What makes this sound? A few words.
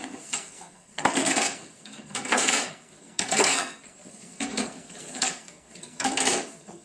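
floor scraper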